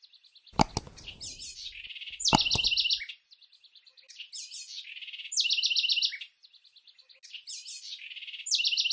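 A songbird singing the same short phrase about every three seconds: a quick run of falling notes followed by a fast, high trill. Two sharp clicks cut in, about a half and two seconds in, the second the loudest sound here.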